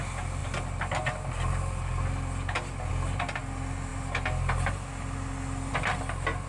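JCB 3DX backhoe loader's diesel engine running steadily under digging load, with several sharp knocks and clanks as the backhoe bucket scrapes through soil and stones.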